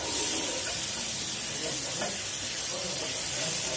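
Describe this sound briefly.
Onions and garlic paste frying in oil in a small metal karahi, sizzling steadily, while a metal spoon stirs and scrapes the pan.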